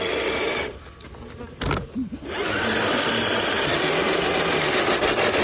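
Electric drive motors and gearboxes of 1:10 scale RC crawler trucks whining steadily as they climb a steep dirt slope. The whine drops out for about a second and a half around a second in, with a single sharp knock, then picks up again.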